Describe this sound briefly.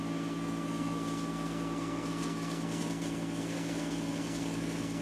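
Small fire-engine pumper running steadily while it pumps water onto the fire, a constant engine hum with a thin steady whine above it.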